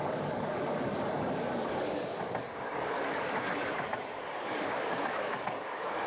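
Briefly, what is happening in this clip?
Electric locomotive and passenger coaches passing close by: wheels rumbling and clicking over the rail joints.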